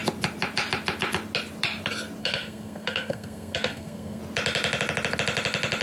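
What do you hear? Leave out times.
Kitchen knife chopping vegetables such as red cabbage on a wooden cutting board: faint, quick runs of knocks with short pauses between them.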